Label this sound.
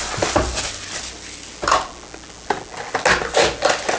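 card pack wrapper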